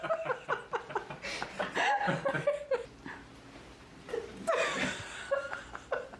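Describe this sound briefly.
Adults laughing and making playful vocal noises while mock-wrestling, in two stretches.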